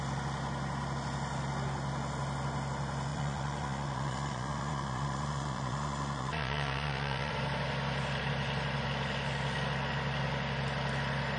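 A steady engine idling nearby, a constant low hum with hiss above it that turns a little hissier about halfway through.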